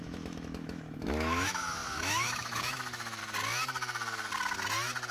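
Two-stroke clearing saw (brush cutter) idling for about a second, then revved up four times in quick succession, its pitch rising and dropping back each time as it cuts through sapling brush.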